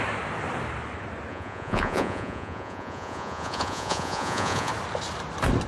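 SUV door handled: a sharp double clunk about one and a half seconds in as the door is unlatched and opened, a few light clicks, then another clunk near the end as it is pushed shut.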